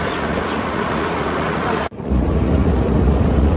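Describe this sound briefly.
Steady low traffic rumble at a roadside food stall.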